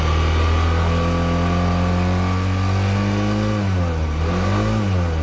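Automatic scooter engine revved on the throttle: the pitch climbs steadily for about three and a half seconds, drops, rises briefly once more about four and a half seconds in, then falls back as the throttle is released.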